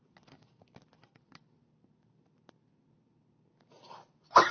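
Hands handling a small metal model milling machine: a few faint clicks and ticks of its parts, then near the end a brief, much louder rustling scrape.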